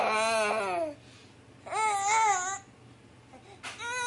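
A six-month-old baby babbling in high-pitched calls, three of them: a long one falling in pitch at the start, another about two seconds in, and a short one near the end.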